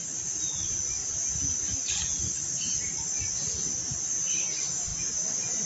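Insects droning steadily at a high pitch, with low rustling underneath and a single sharp click about one and a half seconds in.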